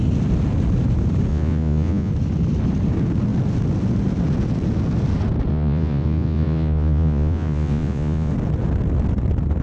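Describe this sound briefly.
Loud rushing wind on the camera's microphone.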